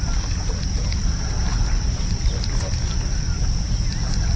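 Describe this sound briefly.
Seabirds calling over a steady low rumble.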